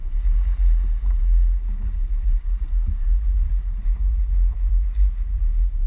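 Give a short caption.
Wind buffeting the camera's microphone, a loud, gusty low rumble that rises and falls.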